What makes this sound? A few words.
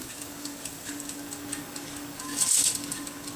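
aluminium foil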